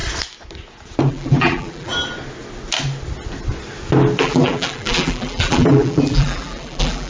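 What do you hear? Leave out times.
Camera handling noise: scattered clicks, knocks and rustling as a Canon DSLR is picked up and fiddled with by hand.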